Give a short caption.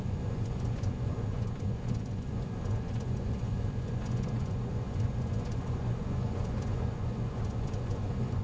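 Twin-engine Cessna's piston engines running at low taxi power: a steady, even drone heard from inside the cockpit.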